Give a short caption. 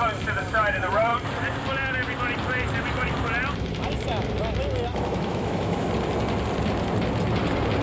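Voices calling out over truck engines and rushing noise.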